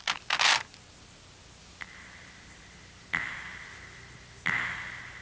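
Plastic clatter and clicks of a small boxy device being handled, about a second long near the start. Then three sharp clicks, each followed by a faint ringing tone that fades away.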